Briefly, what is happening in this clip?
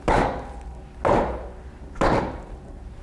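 Gloved punches landing on the padded boxing panel of a LifeSpan Cycle Boxer, which sits on impact-absorbing bumpers.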